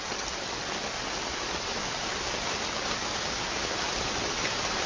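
Steady rain falling, an even hiss of drops on a hard surface that slowly grows louder.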